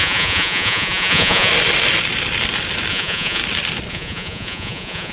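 Mashed-potato pancakes sizzling in hot oil in a frying pan, a steady frying hiss that swells about one and a half seconds in and grows quieter for the last second and a half.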